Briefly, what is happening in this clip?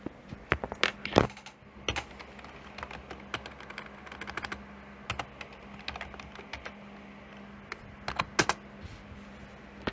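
Typing on a computer keyboard: runs of quick keystrokes.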